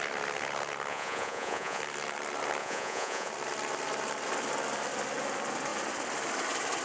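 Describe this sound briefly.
POLAIR 1 police helicopter running at take-off power as it hovers and lifts off, its turbine and main rotor making a loud, steady din.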